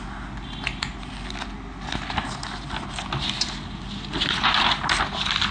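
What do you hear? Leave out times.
Sheets of paper rustling and crinkling as they are handled, with scattered light clicks and knocks.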